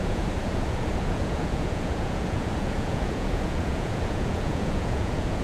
Uieum Dam after heavy rains
After several weeks of heavy rains. Uieum Dam perspectives (in order) downstream safety railing, downstream aspect, lamp post, upstream aspect, downstream aspect, upstream aspect.
강원도, 대한민국, August 2020